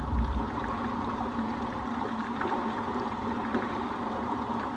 Rostrevor, UK - Contact Mics on Drainage Pipe to the Lough
Recorded with a pair of JrF contact mics and a Marantz PMD 661